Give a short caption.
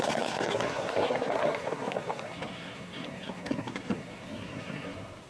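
Toyota Tacoma pickup driving on a dirt and gravel road.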